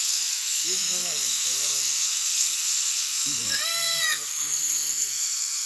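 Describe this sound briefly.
Sheep bleating a few times.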